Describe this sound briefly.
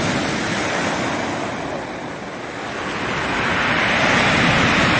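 Heavy storm surf breaking on a pebble beach, each wave crashing in and washing back over the stones.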